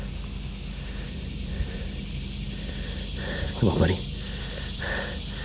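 Steady, high-pitched trilling of an insect chorus, with a few short faint tones in between.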